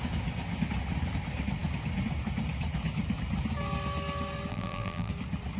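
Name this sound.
train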